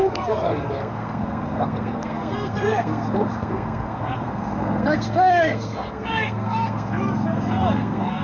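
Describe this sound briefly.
Men shouting calls on a rugby pitch.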